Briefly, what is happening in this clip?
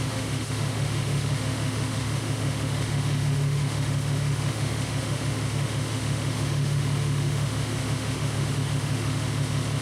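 Jeep Wrangler YJ engine idling steadily at about 800–900 rpm, with its belt-driven onboard air compressor (a converted Sanden air-conditioning compressor) switched on, pumping air at idle. A steady hiss runs over the engine.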